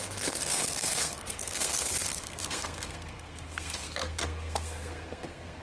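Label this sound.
plastic wrap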